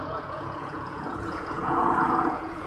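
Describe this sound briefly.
Two forklift engines running steadily while they work.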